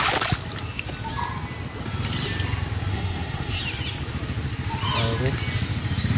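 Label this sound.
fish splash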